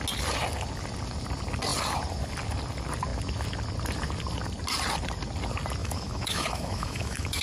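Ladle and spatula stirring pork in a wok, scraping and striking the pan with several sharp clinks, while the thick sauce simmers and bubbles under a steady low hum.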